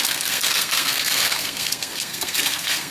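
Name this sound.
plastic packet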